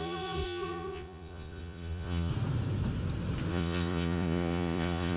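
Train horn sounding one long steady blast lasting about a second and a half. Then a freight train passes close by, its wheels rumbling and clattering over the rail joints.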